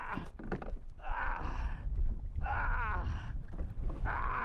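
A man grunting and straining in several short bursts as he struggles out of soft, sinking marsh mud and back onto his kayak, with water sloshing around his legs.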